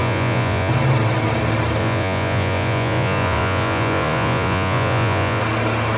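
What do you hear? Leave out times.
A steady low hum over an even hiss, unchanging throughout, like a small electric motor or fan running.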